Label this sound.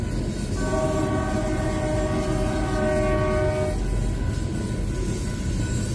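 freight train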